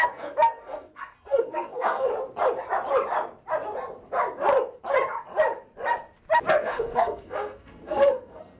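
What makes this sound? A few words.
dog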